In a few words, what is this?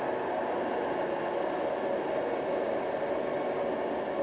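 machinery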